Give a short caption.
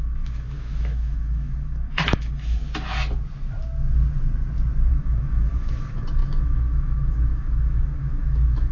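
A steady low rumble.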